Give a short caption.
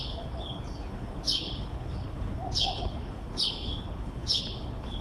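A small bird chirping over and over.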